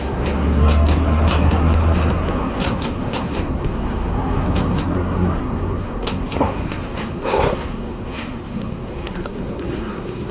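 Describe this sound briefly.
Bonsai pruning shears snipping twigs and shoots off a Chinese elm.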